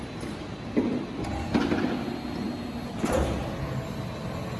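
Steady mechanical hum of factory machinery, broken by a few sliding clunks about a half, one and a half and three seconds in.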